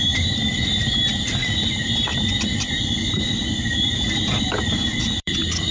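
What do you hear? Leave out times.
A chorus of night insects calling steadily in several high pitches, with light clicks and scrapes of knives peeling yams.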